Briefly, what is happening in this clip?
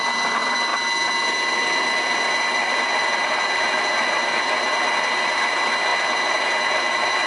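Vintage Karger lathe turning at 170 RPM on a VFD-driven motor, with a steady high whine of several evenly spaced tones from the drive.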